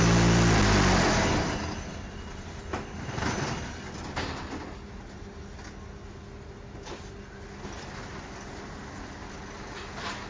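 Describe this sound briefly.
Concrete paver and block making machine running.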